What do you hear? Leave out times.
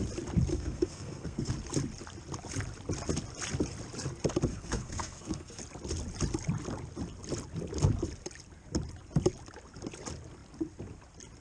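Water rushing and slapping against a kayak's hull through a choppy riffle.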